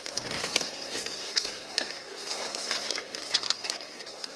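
Sheets of paper rustling and crackling as they are unfolded and shuffled close to a podium microphone: an irregular run of short, crisp crackles.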